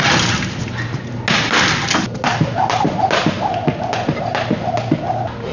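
Punches landing on a heavy punching bag: a few sharp thumps in the first two seconds. Then a jump rope slaps the floor mat in a quick, fairly even rhythm of about three light ticks a second.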